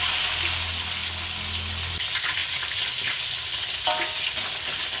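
Pieces of freshly washed ikan keranjang (basket mackerel) frying in hot oil in a steel wok: a steady loud sizzle. About four seconds in, a metal spatula scrapes briefly against the wok as the fish are turned.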